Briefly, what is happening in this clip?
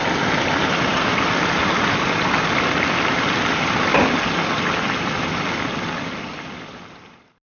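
Mutton korma sizzling in oil in a frying pan, a steady hiss that fades in and fades out.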